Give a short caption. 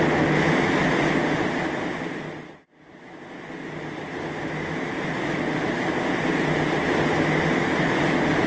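Wind machine blowing a steady, loud rush of high-speed air against a fence panel.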